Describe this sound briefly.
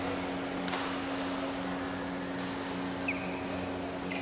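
Badminton doubles rally.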